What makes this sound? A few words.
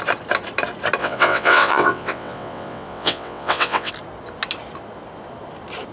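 cordless drill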